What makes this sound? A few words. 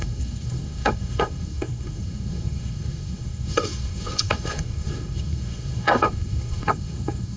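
twigs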